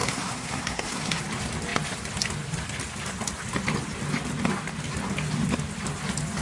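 Steady rain pattering, with many small drops ticking at random.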